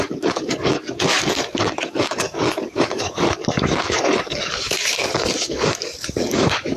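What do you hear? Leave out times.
Fast, continuous crunching and chewing of blender-crushed ice, a dense crackle of many small crunches, mixed with a metal spoon scooping the crushed ice from a plastic container.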